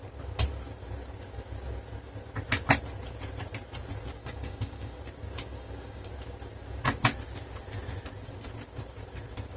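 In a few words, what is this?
screwdriver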